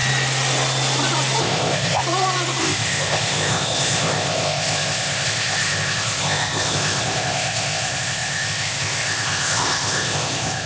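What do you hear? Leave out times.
Carpet cleaning machinery running steadily with a rushing noise.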